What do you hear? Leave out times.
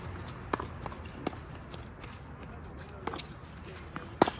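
Tennis balls struck by racquets and bouncing on a hard court.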